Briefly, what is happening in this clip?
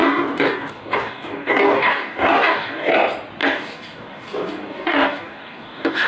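Large tailoring scissors cutting through T-shirt knit fabric on a tabletop.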